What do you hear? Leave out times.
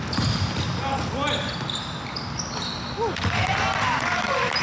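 Indoor basketball game on a hardwood court: a basketball bounces in dribbles.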